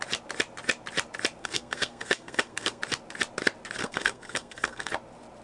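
Tarot deck being shuffled by hand: a quick, dense patter of cards clicking against each other that stops about five seconds in.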